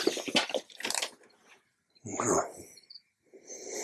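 Crackly scraping and rustling of a scoop digging into loose terrarium soil, a rapid run of small clicks through the first second or so, then a short louder rustle about two seconds in.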